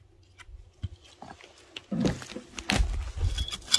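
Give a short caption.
Dry forest-floor litter crackling and snapping: scattered sharp clicks through most of it.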